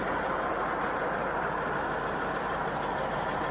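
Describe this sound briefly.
Semi-truck's diesel engine idling close by, loud and steady.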